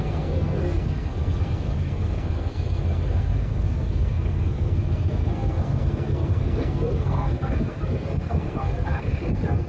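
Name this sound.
boat engine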